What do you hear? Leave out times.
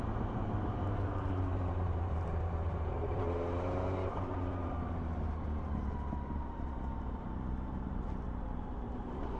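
Motorcycle engine under acceleration, its pitch climbing in several rises, each ending in a sudden drop at a gear change.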